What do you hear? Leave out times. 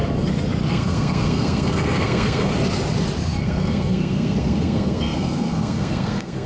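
Whistle of a 1947 Baldwin Mikado steam locomotive sounding a chord.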